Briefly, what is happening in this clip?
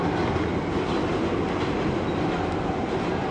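New York City Subway 7 express train running at speed, heard from inside the car: a steady rumble of wheels on rail.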